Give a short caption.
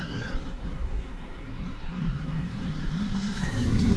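Racing car engines at full throttle.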